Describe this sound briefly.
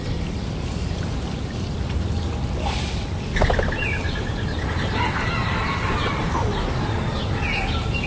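Water from a small waterfall running steadily, with birds calling over it.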